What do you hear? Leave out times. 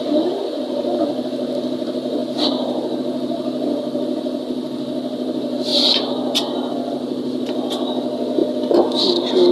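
Stiff crinoline mesh being cut with scissors and handled.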